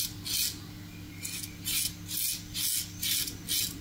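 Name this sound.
safety razor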